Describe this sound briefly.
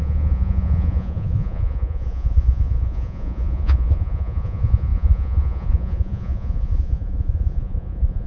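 Scania V8 diesel truck engine heard from inside the cab, pulling away and working up through the gears, its low drone stepping in pitch with each gearchange.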